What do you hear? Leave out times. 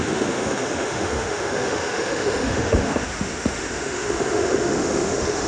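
Garden waterfall pouring down a rock wall: a steady rush of falling water.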